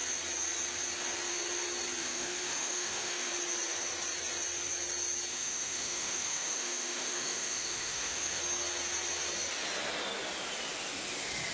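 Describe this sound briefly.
Electric 450-size RC helicopter (a Trex 450 clone) running at hover speed, with its brushless motor and gears whining steadily over the rotor noise, during a stability test after its blades were tracked.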